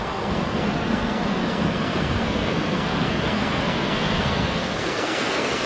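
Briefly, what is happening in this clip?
Mountain river rushing over rocks and small cascades: a steady, loud hiss of flowing water.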